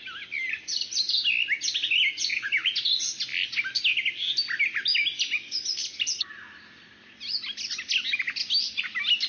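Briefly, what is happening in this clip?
Garden warbler singing: long, fast, even-flowing warbled phrases with brief pauses between them, four phrases in all.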